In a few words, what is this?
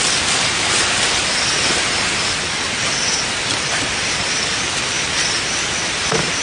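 bamboo knocks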